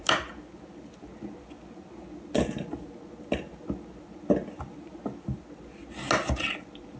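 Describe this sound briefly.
Kitchen knife cutting raw potatoes into wedges.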